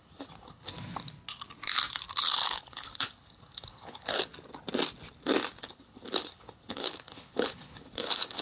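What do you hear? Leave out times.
A person biting and chewing crunchy pieces of roasted pig head (lechon), with irregular crunches and wet chewing clicks.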